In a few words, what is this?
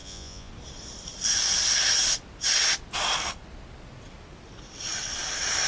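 aerosol spray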